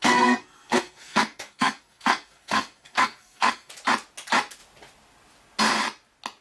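RTC ghost box scanning through radio, putting out a rapid chop of short fragments of broadcast sound, about two to three a second. There is a short lull about four and a half seconds in, then one longer burst.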